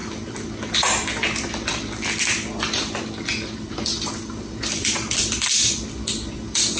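Boiled crawfish shells cracking and crackling as they are peeled by hand: irregular small cracks and clicks, with a sharper crack about a second in and another about five and a half seconds in.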